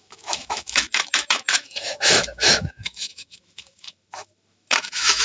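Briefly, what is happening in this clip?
Mini USB desktop vacuum cleaner's small electric motor running with a steady whine and hiss.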